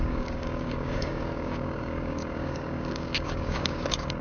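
A motor hums steadily, with scattered sharp clicks and knocks of gear being handled in a kayak, a few louder ones about a second in and between three and four seconds in.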